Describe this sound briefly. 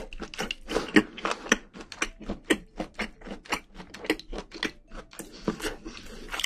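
Close-miked chewing and biting of spicy braised seafood (haemul-jjim) with bean sprouts.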